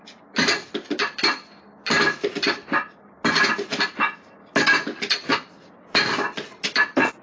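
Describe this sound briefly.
Iron weight plates and lifting gear clanking: scattered knocks and rattles.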